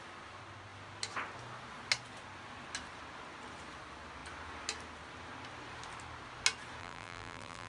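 Stir-frying rice noodles with bean sprouts and chives in a nonstick wok: a steady sizzle with sharp, irregular clicks of wooden and plastic spatulas knocking against the pan, the loudest a little over one and a half seconds in and again near the end.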